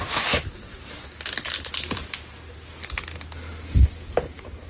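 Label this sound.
card pack wrapper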